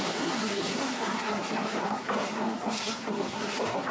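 Ice being tipped from plastic bags into a steel cement mixer drum: rustling of the bag, with a sharp clatter about three seconds in and another just before the end, over a faint steady hum.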